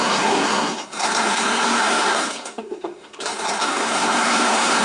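Sewing machine running as it stitches a seam through cotton fabric. It runs in spurts, with a brief stop about a second in and a short pause around the middle before it runs again.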